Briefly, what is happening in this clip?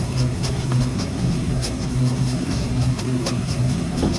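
Fountain pen nib scratching faintly on paper in many quick, short strokes as handwritten Korean characters are formed, over a steady low hum.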